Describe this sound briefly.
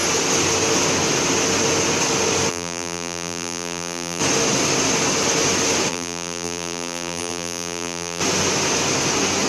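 Steady machinery noise of a running hot-air caramel popcorn production line, conveyors and popping equipment in operation: a constant hum with a high hiss over it.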